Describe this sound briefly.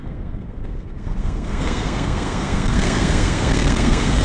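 Airflow rushing over the microphone of a camera on a tandem paraglider in flight.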